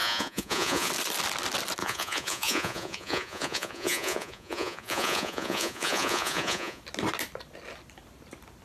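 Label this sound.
snack packaging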